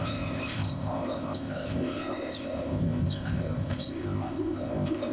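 Birds calling: a small bird repeats a short, high, falling chirp about once a second, over low clucking from chickens.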